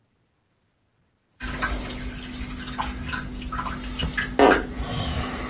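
Dead silence for about a second and a half, then faint bathroom room tone: a steady low hum with scattered small drips and ticks, and one louder short knock about three-quarters of the way through.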